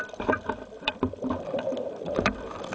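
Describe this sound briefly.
A scuba diver's exhaled bubbles gurgling and crackling, recorded underwater.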